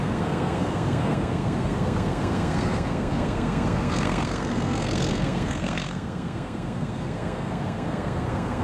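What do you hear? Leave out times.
Boeing 737 MAX 8's CFM LEAP-1B jet engines running at taxi power, a loud, steady rushing whine as the airliner taxis close by.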